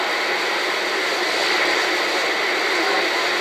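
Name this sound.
hiss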